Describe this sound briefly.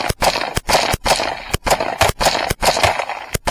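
Close-range rifle gunfire: rapid, irregular single shots and short bursts throughout.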